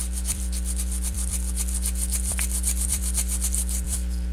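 Toothbrush bristles scrubbing a circuit board wet with flux remover in quick, even back-and-forth strokes, working off solder flux residue. A steady electrical hum sits underneath.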